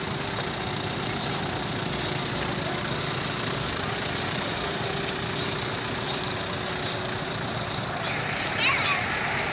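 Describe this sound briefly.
Street noise of traffic and a crowd's voices.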